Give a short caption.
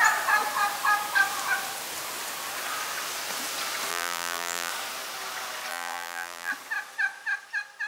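Chickens clucking in quick runs of evenly spaced clucks.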